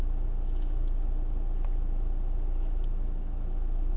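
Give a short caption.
A car engine idling: a steady low rumble with a constant hum, and a few faint clicks.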